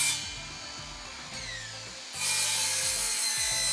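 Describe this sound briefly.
Ryobi 18V ONE+ cordless 190mm sliding mitre saw.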